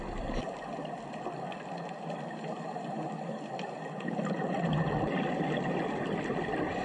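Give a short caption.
Underwater sound picked up by a diver's camera.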